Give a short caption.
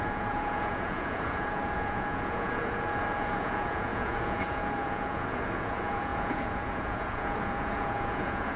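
Sanyo Electric Railway 5000 series electric train running at speed, heard aboard motor car Kumoha 5010. Its Mitsubishi MB-3020 traction motors whine steadily over the rumble of the wheels on the rails. The whine sags slightly mid-way.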